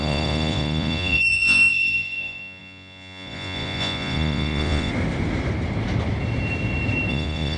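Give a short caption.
Freight train of intermodal flat wagons loaded with tank containers rolling past, with a steady rumble of wheels on rail. The wheels squeal in several short, high-pitched bouts.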